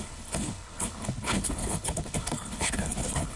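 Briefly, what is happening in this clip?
Scattered soft clicks, taps and rustles of hands pushing a scan tool's plastic connector onto a car's OBD2 port under the dashboard.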